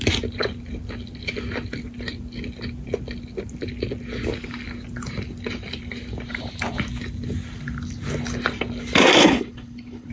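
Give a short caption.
Close-up chewing and biting of food, a steady run of small wet clicks and crunches from a person eating hand-cut fries and a burger.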